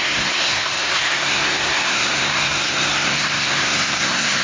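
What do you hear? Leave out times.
A run of light metallic clicks.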